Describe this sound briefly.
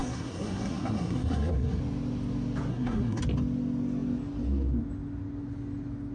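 Kawasaki C751B metro train at a station.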